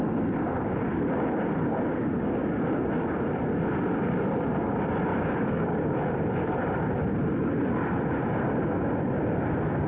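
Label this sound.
jet engine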